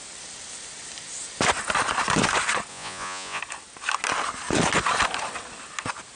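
Irregular crunching and knocking noises in a few short clusters, starting about one and a half seconds in and coming again around four to five seconds and at six seconds.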